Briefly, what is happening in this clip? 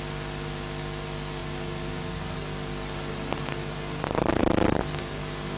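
Steady electrical hum with a layer of hiss, like the background of a sound system or recording chain with no one speaking.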